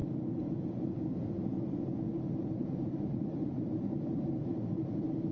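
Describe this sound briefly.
Steady cabin noise inside a Boeing 767 climbing out after takeoff: the twin jet engines and the airflow over the fuselage, an even low rumble that doesn't change.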